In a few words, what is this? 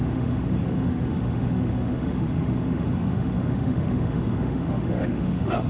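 background noise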